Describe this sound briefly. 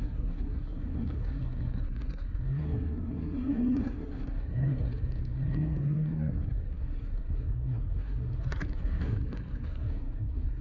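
Subaru BRZ's flat-four boxer engine, heard from inside the cabin, revving up and down again and again as the car accelerates, lifts and turns on a dirt course. Sharp ticks and rattles of loose gravel against the car come through at times.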